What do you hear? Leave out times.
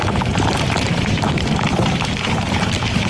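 Bicycle rolling fast over a dirt-and-gravel road: a steady low rumble from the tyres, with scattered crunches and rattling ticks throughout.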